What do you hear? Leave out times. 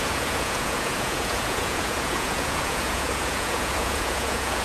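Steady rush of running water, as from an aquarium's filter or pump outflow churning the tank, with a faint steady high whine above it.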